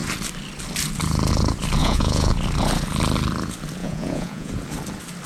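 Domestic cat purring, swelling to its loudest about one and a half to two and a half seconds in, then easing off, with a few faint clicks.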